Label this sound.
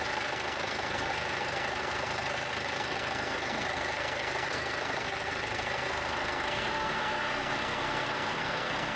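tractor engine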